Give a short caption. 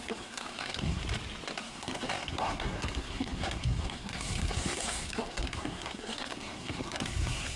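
Mountain bike rolling over a rough dirt and rock trail: tyres crunching with frequent sharp clicks and rattles from the bike.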